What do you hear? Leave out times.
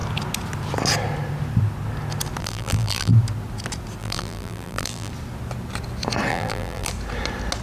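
Steel pick clicking and scraping at the oil ring in its groove on a slant-six piston, in irregular small sharp ticks. The oil ring is rust-stuck and is not freeing.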